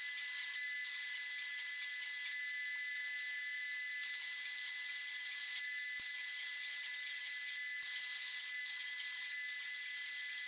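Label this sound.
welder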